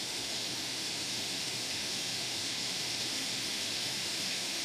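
Diced vegetables (onion, peppers, zucchini and yellow squash) sizzling steadily in olive oil in a sauté pan.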